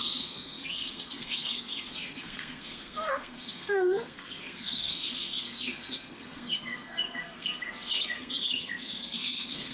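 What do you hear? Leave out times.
Several small songbirds chirping and singing at once, fairly faint.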